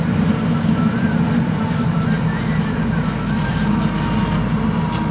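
Diesel engine of a JCB 3DX backhoe loader running steadily under load as the backhoe arm works, with a faint higher whine that rises and falls above it.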